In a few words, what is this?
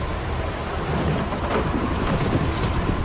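thunderstorm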